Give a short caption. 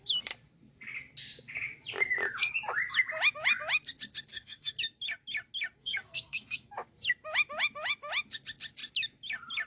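Common myna calling.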